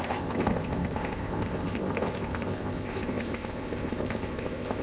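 Food sizzling on a hot cooking surface: a steady hiss with scattered small crackles and pops.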